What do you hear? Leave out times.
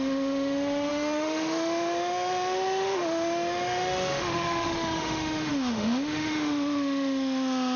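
Onboard sound of a sport motorcycle's engine at racing speed on a track. The engine note rises and falls with the throttle, stepping at gear changes, with a few brief sharp dips in revs, over a steady rush of wind.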